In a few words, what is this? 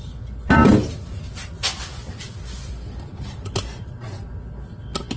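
engine block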